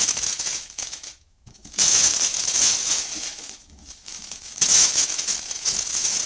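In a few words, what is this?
plastic wrap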